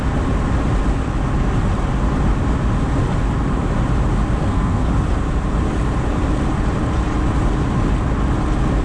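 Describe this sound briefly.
Car driving at road speed, heard from inside the cabin: a steady low rumble of tyres on the road and engine that does not change.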